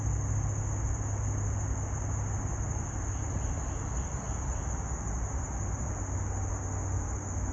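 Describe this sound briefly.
Steady, high-pitched, unbroken chorus of crickets and other insects.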